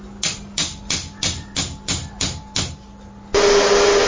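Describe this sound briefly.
Workshop restoration sounds in sequence: two runs of sharp metallic clicks.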